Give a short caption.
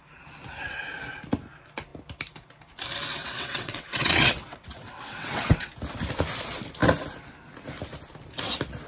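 Cardboard box and packaging handled and opened by hand: irregular scraping, rustling and tearing, with a few sharp clicks and knocks.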